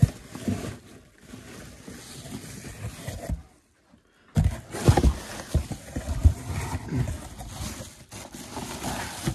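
Rustling, scraping and knocking of cardboard and plastic toy packaging being handled and unpacked. There is a short break about three and a half seconds in.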